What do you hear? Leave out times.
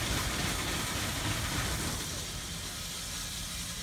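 Osgood steam shovel working, its steam engines hissing steadily as the dipper digs and is hoisted.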